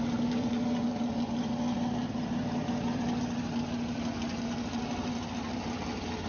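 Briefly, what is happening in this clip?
Engine of a 1968 Chevrolet Chevelle SS drag car idling steadily.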